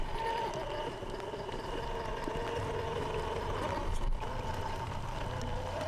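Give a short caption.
Traxxas TRX-4 Sport RC crawler's brushless motor and geared drivetrain whining as it crawls over wet rock, the whine wavering and coming and going with the throttle.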